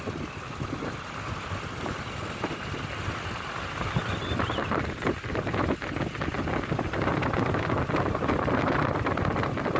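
Wind buffeting the microphone, a rough rushing noise that grows louder and gustier about halfway through.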